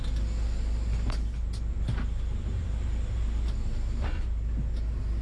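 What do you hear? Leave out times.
A city bus on the move: a steady, loud low rumble of engine and road noise.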